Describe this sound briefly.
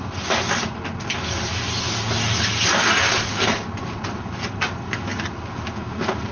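Plastic wrapping being handled and pulled off, rustling and crinkling with scattered light clicks and knocks.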